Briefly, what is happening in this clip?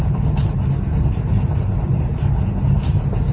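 Coloured pencil scratching on paper as dark brown shading is worked in with short strokes, over a steady low hum.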